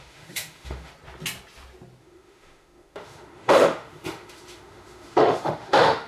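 Hard plastic knocks and clatter as ice packs are loaded into a plastic cool box, three loud bursts in the second half, along with a kitchen drawer sliding. Before that, a few faint clicks.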